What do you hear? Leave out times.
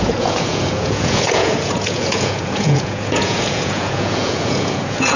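Hands working a wet spice paste into a whole scored fish and scooping more from a glass bowl: quiet handling sounds.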